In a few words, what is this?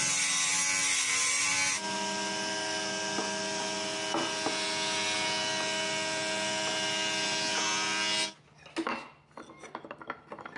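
trim router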